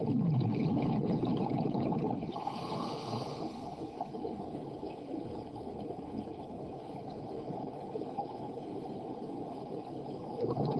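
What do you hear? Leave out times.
Scuba regulator breathing heard underwater.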